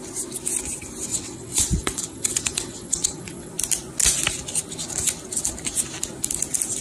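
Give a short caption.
Paper handling: the pages of a small printed instruction booklet flipped and paper leaflets and card packaging moved about, a run of irregular sharp snaps and rustles.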